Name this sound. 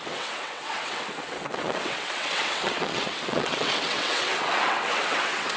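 wind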